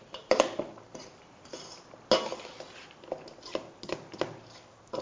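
A metal spoon stirring and tossing diced cucumber and tomato salsa in a stainless steel mixing bowl: irregular clinks and scrapes of the spoon against the bowl, a few each second.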